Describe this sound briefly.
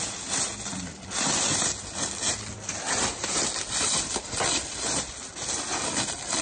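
Clear plastic film being peeled off a length of metal roofing drip edge and bunched in gloved hands, crinkling and tearing in irregular bursts with a few sharp crackles.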